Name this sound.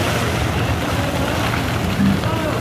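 water splashing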